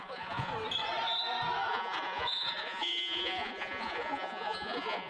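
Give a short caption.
Girls' basketball game in an echoing school gym: the ball bouncing on the wooden floor, with players and spectators calling out.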